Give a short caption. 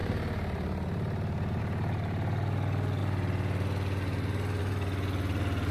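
Keeway 250 ATV engine idling steadily.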